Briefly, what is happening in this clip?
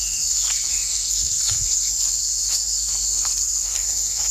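Dense, steady, high-pitched chorus of rainforest insects.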